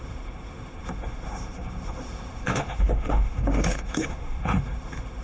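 Clear plastic ruler handled on cardstock over a cutting mat: a cluster of about five sharp taps and knocks from two and a half to four and a half seconds in, one with a dull thump, as the ruler is lifted and set down in a new position.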